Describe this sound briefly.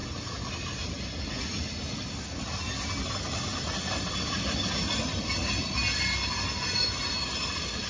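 A train rolling past with its wheels squealing on the rails. Several high, steady squealing tones sit over a continuous low rumble of wheels and cars for the whole stretch.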